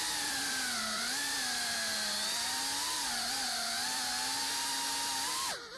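FPV racing quadcopter's electric motors whining loudly, the pitch wavering up and down with the throttle. Near the end the pitch falls sharply and the sound dips as the motors spin down briefly, then it picks up again.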